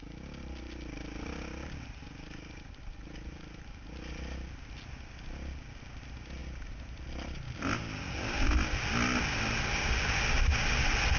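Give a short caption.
Motocross bike engine running and revving under a rider on a dirt track, with wind rushing over the camera's microphone.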